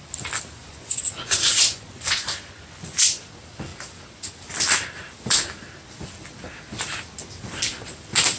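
Footsteps crunching and scuffing on a floor strewn with grit and broken ceiling debris: irregular short crunches, roughly one every half second to a second, the sharpest about three and four and a half seconds in.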